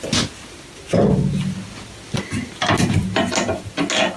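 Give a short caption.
Aluminium saw fence being fitted and adjusted on a steel rail by hand: several knocks and clicks of metal on metal and wood.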